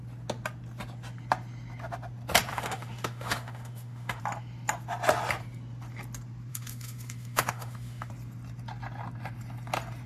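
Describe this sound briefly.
Hands handling Denso engine control modules and a plastic wiring connector on a bench: scattered light clicks and knocks of the metal cases and connector, over a steady low hum.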